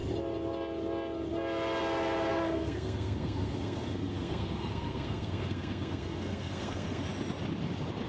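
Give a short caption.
Freight locomotive air horn.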